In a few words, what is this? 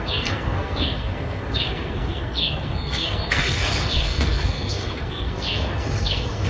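bird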